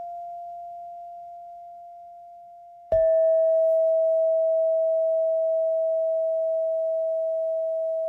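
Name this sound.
chime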